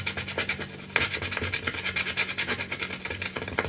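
Scratch-off coating being scratched off a cardstock savings challenge card in quick, repeated strokes, uncovering the hidden dollar amount.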